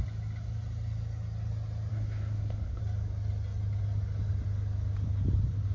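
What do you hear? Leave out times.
Can-Am Commander side-by-side running at a steady pace as it drives along the road, heard at a distance as a low, even engine rumble.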